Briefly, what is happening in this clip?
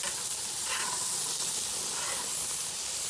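Beef burger patties sizzling on a hot ridged grill plate.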